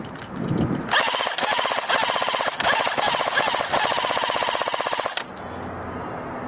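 ICS L86A2 LSW airsoft electric gun (AEG) firing on full auto: rapid, evenly spaced cycling clicks in several back-to-back bursts, starting about a second in and stopping a little past five seconds in.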